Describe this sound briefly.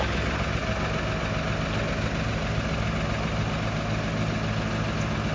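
Narrowboat's diesel engine chugging steadily at low speed as the boat motors slowly into a canal tunnel.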